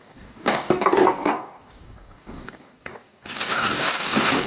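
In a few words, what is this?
running water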